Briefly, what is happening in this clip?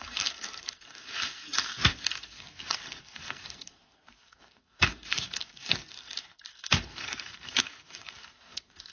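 Paper and plastic wrap crinkling and rustling in irregular bursts as pizza dough is handled, peeled from the sheet and pressed flat by hand, with several sharp knocks on the counter.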